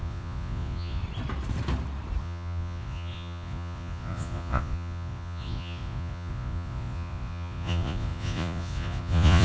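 Sticks being fed into a burning tin-can hobo stove: scattered sharp snaps and knocks of wood, with a cluster of louder knocking and scraping near the end as sticks are pushed down into the can. Small birds chirp briefly several times.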